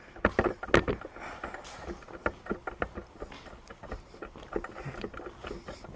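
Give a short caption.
Footsteps crunching and scraping over debris on a concrete floor.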